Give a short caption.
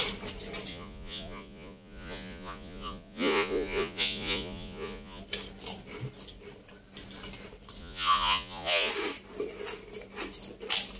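Crisp fried wheel chips and puffed snack crackers being bitten and chewed: a run of crunches.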